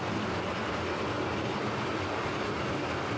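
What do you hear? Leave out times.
00 gauge model LNER A4 streamlined locomotive and its coaches running along the layout track: a steady whirring rumble of motor and wheels on rail.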